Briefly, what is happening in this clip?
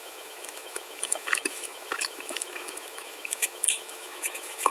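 Close-up chewing and crunching of pale clay: a steady run of small crisp crunches and mouth clicks.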